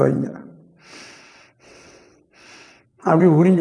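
A man's breathing: three short, faint breaths through the nose, about a second apart.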